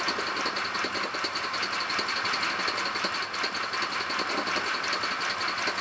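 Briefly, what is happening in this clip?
Aster BR 52 live-steam model locomotive running under steam.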